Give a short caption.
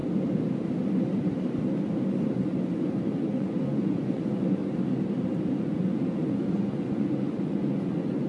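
Steady cabin noise of an Airbus A319-114 on approach, heard from a window seat beside the wing: an even, low drone of the engines and the airflow, with a faint steady hum in it.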